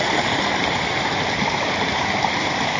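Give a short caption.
Shallow stream water running steadily down rock slabs and over small cascades.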